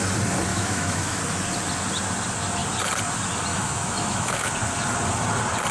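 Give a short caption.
Ohmi Railway 300 series electric train moving off slowly.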